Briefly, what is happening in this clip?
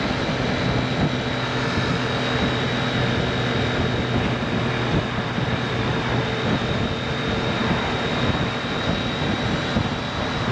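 2018 Triumph Street Triple RS's 765 cc inline-three engine running at a steady cruise, heard from the rider's seat together with wind and road noise. Its pitch stays nearly level, drifting only slightly.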